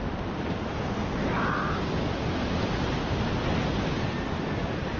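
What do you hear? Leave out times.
Whitewater of Lava Falls Rapid on the Colorado River: a steady, loud rush of churning water close to the microphone.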